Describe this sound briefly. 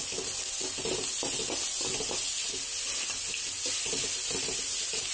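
Grated coconut sizzling in hot oil in a metal kadai while a spatula stirs it, scraping the pan in repeated strokes.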